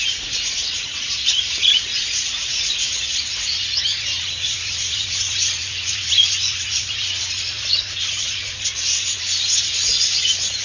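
A large flock of budgerigars in breeding cages chirping and chattering all at once, a dense, unbroken twitter of many overlapping high calls.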